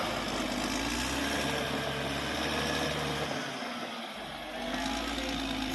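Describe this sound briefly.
Caterpillar D6R XL crawler bulldozer's diesel engine working under load as the blade pushes a pile of earth. The engine note rises and falls, with a few short metallic clanks.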